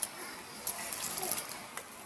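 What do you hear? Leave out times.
Peeled, soft raw bananas being squeezed and broken apart by hand on a stainless steel plate: faint squishing with scattered light clicks of fingers and pulp against the metal.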